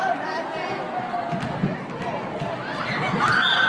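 Crowd of students chattering in a gym, with a few basketball bounces on the court. Near the end the voices rise and get louder, with a short high-pitched shout.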